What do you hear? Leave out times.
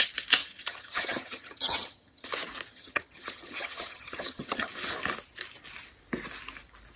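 Wrapping and packaging crinkling and rustling as a leather handbag and its wrapped strap are handled, in irregular bursts with small clicks and taps.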